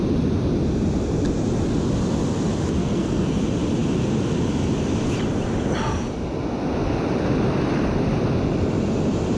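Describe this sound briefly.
Wind buffeting the microphone over breaking ocean surf, a loud, steady rushing noise.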